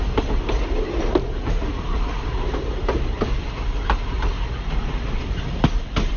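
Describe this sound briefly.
Alishan Forest Railway narrow-gauge train hauled by a DL-41 diesel locomotive running along the track: a steady low rumble with irregular clicks of the wheels over the rail joints.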